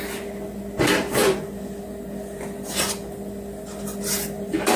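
Metal clicks and clatters from a deep fryer's wire-mesh baskets and their handles being handled and fitted: two sharp knocks about a second in, a few lighter ones later, and the loudest near the end.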